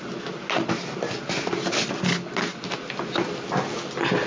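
A plastic jar and a steel bowl being handled: irregular clicks and taps, several to a second.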